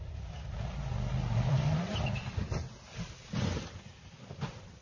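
Toyota GR Yaris Rally1 rally car approaching fast with its engine rising in pitch, then crashing off the gravel road into the trees. Three heavy impacts come about two and a half, three and a half and four and a half seconds in, the middle one loudest.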